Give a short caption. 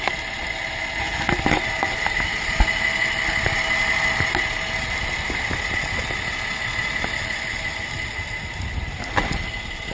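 A vehicle engine running steadily in the background, with a faint high whine, broken by three sharp knocks.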